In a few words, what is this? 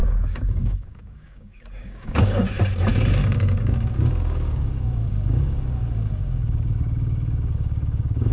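motorcycle engine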